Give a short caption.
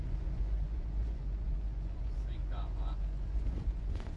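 Truck engine droning steadily inside the cab while driving.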